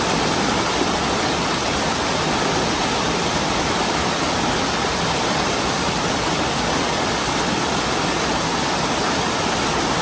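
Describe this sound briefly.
Frying Pan Creek, a fast mountain creek, rushing over rocks in a loud, steady white-water rush.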